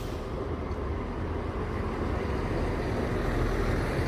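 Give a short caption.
Class 170 Turbostar diesel multiple unit running into the platform and stopping. Its engines and wheels grow louder to a peak.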